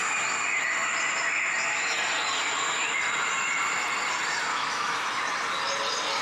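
Steady outdoor background noise with faint, short chirps over it.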